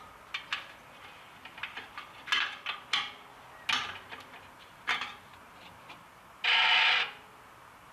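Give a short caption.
Bicycle wheel being trued in a truing stand: scattered sharp metallic clicks from handling the wheel and spoke wrench, with a few short scraping rubs as the spun wheel brushes the stand's gauge.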